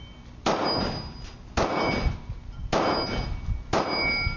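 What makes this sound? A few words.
pistol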